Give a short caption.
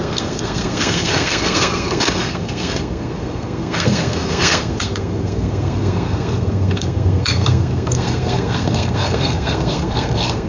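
Steel chisel blade, clamped in a roller honing guide, rubbed back and forth on a wet sharpening stone: faint gritty scraping strokes with a few small clicks, as a secondary micro-bevel is honed onto the edge.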